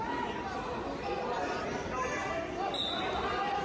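Overlapping voices of spectators and coaches talking and calling out in a large gymnasium, echoing in the hall.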